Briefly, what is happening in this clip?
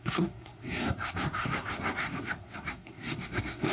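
A coin scratching the coating off a scratch-off lottery ticket in quick, repeated strokes, pausing briefly a few times.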